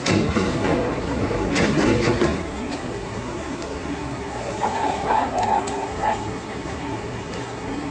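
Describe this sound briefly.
Hankyu 7000 series electric train running, heard from inside the car above its circuit breaker.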